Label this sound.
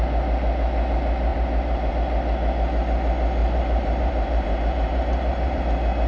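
diesel locomotive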